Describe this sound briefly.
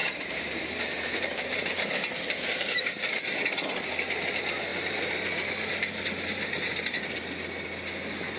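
Crawler bulldozer working, its diesel engine running under load with the pitch slowly rising and falling, over a continuous metallic clatter from the steel tracks.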